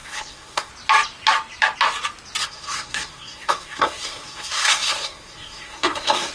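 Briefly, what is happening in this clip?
Metal tool clinking and scraping against hard material in irregular strokes, the work of a tiling trowel on mortar and tile.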